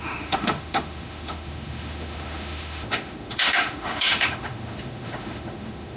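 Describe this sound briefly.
Sharp metal clanks and clicks as a steel upper control arm and its hardware are handled and fitted into the frame bracket under a Jeep.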